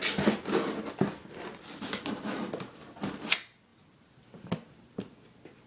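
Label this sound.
knife cutting cardboard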